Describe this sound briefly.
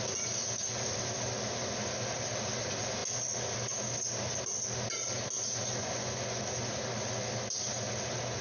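Jasmine rice being washed by hand in a stainless steel bowl: scattered clinks and knocks of the metal bowl as it is handled and tipped, over a steady background hum.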